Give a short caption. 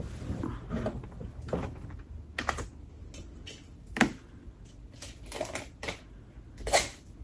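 Irregular light taps, clicks and rustling of small craft items being handled.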